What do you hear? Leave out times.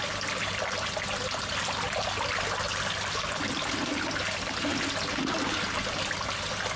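Steady trickle of water pouring from a pipe into an aquaponics fish pond, with small splashes of tilapia feeding at the surface.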